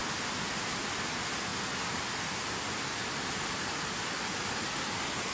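Fast white-water mountain river rushing over rocks: a steady, even rush of water. It cuts off abruptly near the end, leaving a much fainter, evenly pulsing sound.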